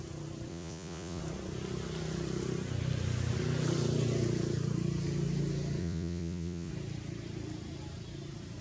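A motor vehicle's engine passing by: a steady low engine sound that grows to its loudest about four seconds in, then fades away.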